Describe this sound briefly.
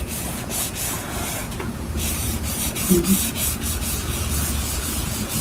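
Fingers rubbing soft pastel into drawing paper: a faint, scratchy hiss in many short, irregular strokes.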